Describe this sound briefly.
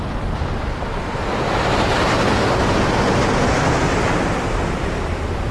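Sea waves breaking and washing up a sandy beach, the surf rising and falling in three slow surges.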